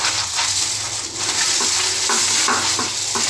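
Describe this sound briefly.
Metal spoon rubbing and scraping jam across a flatbread on a plate.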